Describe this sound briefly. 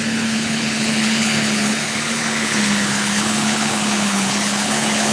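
Turbocharged diesel engine of a John Deere Pro Stock pulling tractor running at full throttle under load.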